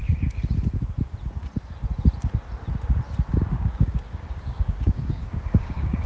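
Wind buffeting the microphone: irregular low rumbling thumps and gusts.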